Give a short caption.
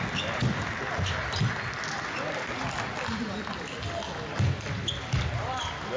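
Table tennis rally: the ball clicking off the bats and the table in short, irregular knocks, in a reverberant sports hall.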